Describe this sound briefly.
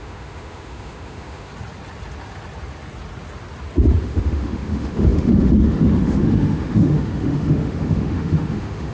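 Steady rain falling, with two long rolls of thunder.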